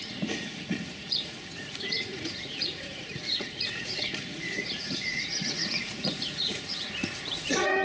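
Birds chirping over a quiet outdoor background, with a few faint knocks. About a second before the end, a brass band starts playing loudly, held chords.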